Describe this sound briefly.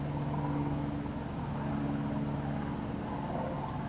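Vehicle engine idling steadily, with birds chirping over it in quick, downward-sliding high notes.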